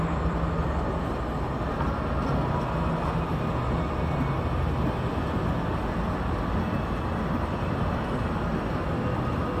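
Electric go-kart driving on an indoor track, heard from the driver's seat: a steady rumble of motor, tyres and chassis with a faint whine, running on without pauses.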